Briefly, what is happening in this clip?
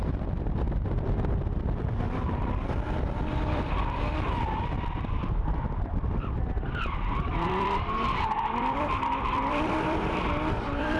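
Volvo 242's turbocharged five-cylinder T5 engine revving up and down hard, with the tyres squealing in long stretches as the car slides.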